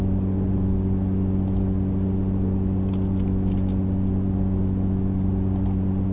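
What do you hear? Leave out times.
Sparse computer keyboard typing and mouse clicks, faint and irregular, over a steady low electrical hum.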